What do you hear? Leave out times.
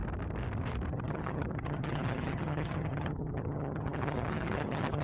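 Strong wind buffeting the microphone.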